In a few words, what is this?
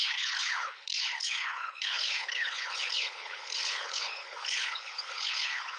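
animal calls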